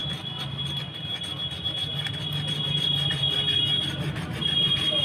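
Hacksaw blade scraped rapidly back and forth across a scooter's drum-brake shoe lining, rasping off the rust that builds up after the scooter stands in the rain and makes the brake squeak.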